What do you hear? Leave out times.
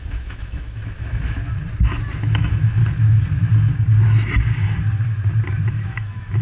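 Strong wind rumbling on the microphone and water rushing along the hull of a heeled sailboat driving through a steep chop in 18–22 knot winds.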